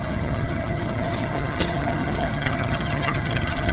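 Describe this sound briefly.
Onboard sound of an electric go-kart pulling away and driving around an indoor track.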